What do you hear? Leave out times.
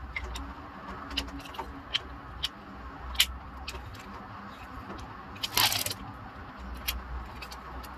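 Small plastic parts of a washi tape dispenser clicking and scraping as it is handled and a tape roll is fitted into it, with a few sharp louder snaps. A low steady hum runs underneath.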